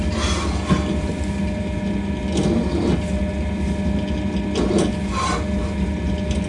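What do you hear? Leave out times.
Benchtop pillar drill motor running steadily with a constant hum, while the bit cuts into an aluminium block in a dozen or so short grinding bursts.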